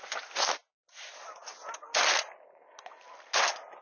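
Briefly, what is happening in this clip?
Canada geese honking.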